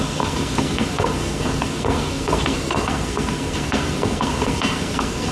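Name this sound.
spoon stirring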